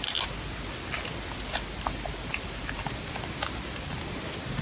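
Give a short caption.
A sheet of origami paper being folded and creased by hand: faint, scattered crinkles and ticks.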